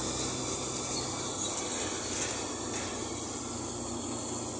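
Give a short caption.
Bus engine and tyre noise heard from inside the cabin on the move: a steady rumble under a broad road roar and a high hiss.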